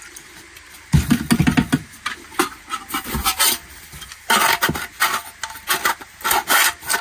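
Handling noises from a titanium canteen and its parts on a workbench: a cluster of knocks and thuds just over half a second in, then a run of sharp clicks and scrapes from about four seconds in as the canteen's metal screw cap is turned.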